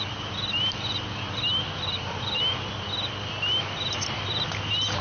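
Night ambience of crickets: short, high rising chirps repeating about once a second, each with a brief pulsed trill, over a steady low hum.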